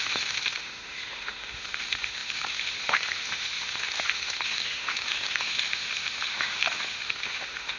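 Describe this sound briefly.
Flour-coated bluegill fillets frying in hot oil in a cast-iron skillet over a campfire: a steady sizzle and crackle of many tiny pops, swelling and easing in strength.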